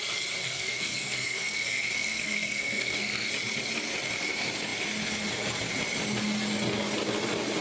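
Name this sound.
model train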